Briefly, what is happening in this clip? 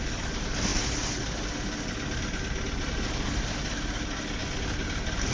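Boat engine running, with wind and water noise loud on the microphone.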